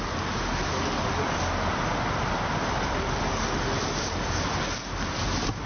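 Steady loud rushing noise with a few brief rustles, as of leaves and stalks brushing past while someone walks through dense undergrowth.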